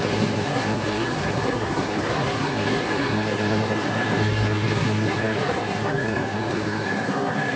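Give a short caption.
Pilot boat's engines running steadily under way, with a constant rushing noise and a steady high-pitched whine.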